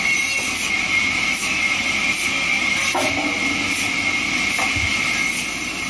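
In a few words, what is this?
band saw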